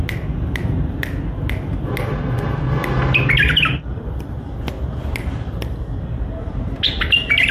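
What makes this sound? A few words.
bulbul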